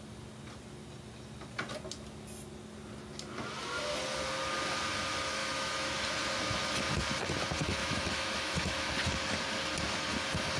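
Dell Inspiron 530 desktop's fans spinning up as it powers on about three and a half seconds in: a rising whine that settles into a steady whirring hum. From about halfway on, sharp clicks and knocks of handling inside the open case.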